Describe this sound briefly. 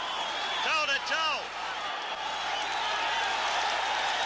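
Boxing arena crowd shouting and cheering.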